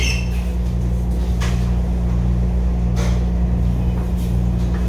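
Steady low hum inside a MARTA Hitachi CQ311 railcar, with two short sharp sounds about a second and a half apart.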